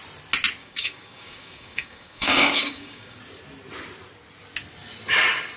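A perforated steel skimmer spoon clinking and scraping against a steel bowl as it works through soft set pudding: a few light clicks and scrapes, with one loud clank about two and a half seconds in.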